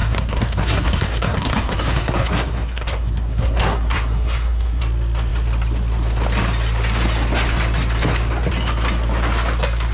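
Kubota KX057-5 mini excavator's diesel engine running steadily under load while its bucket and thumb tear into a minibus body, with repeated crunching, cracking and splintering as panels and debris are ripped apart.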